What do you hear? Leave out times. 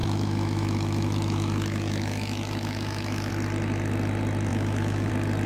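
Farmtrac tractor's diesel engine running steadily under load while pulling a spring-tine cultivator through the soil.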